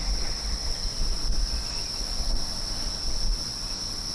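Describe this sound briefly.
Steady, high-pitched chorus of night insects such as crickets trilling without a break.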